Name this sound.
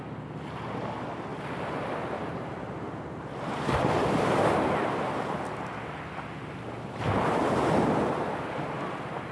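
ocean waves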